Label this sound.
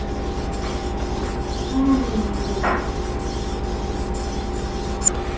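sharpening stone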